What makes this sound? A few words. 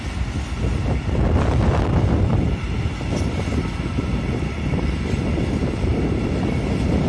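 freight train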